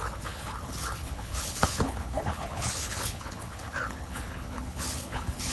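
Dogs panting and scuffling as they play, in short bursts every second or so, with one sharp knock about one and a half seconds in.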